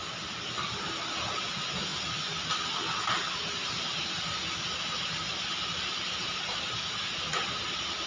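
Chicken frying in a wide pan of hot oil, a steady sizzle, with a few sharp clinks of a metal utensil against the pan, the loudest about three seconds in.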